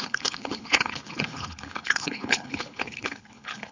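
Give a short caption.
Close-miked mouth sounds: a sip of strong liquor from a shot glass.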